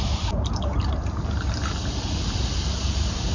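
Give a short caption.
Carbonated drinks poured over ice in cups: tonic water.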